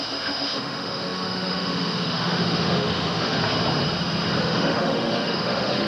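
Old South Shore Line electric interurban car humming and rumbling steadily, the hum getting louder about a second in.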